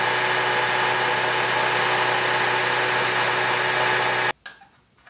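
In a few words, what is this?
milling machine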